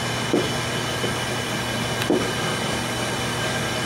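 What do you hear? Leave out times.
German shepherd and golden retriever puppy play-mouthing on carpet.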